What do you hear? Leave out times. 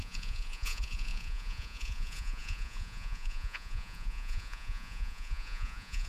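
Riding noise on a Brompton folding bicycle rolling along a paved path: a steady low wind rumble on the microphone, with scattered light clicks and rattles from the bike.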